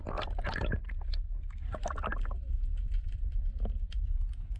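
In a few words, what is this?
water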